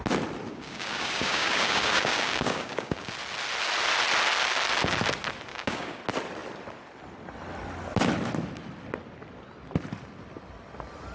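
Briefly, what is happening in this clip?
Fireworks display: aerial shells going off in a string of sharp bangs and crackle.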